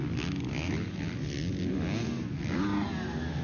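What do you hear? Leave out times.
Several motocross dirt bikes running on a track, their engine notes repeatedly revving up and falling off, overlapping one another.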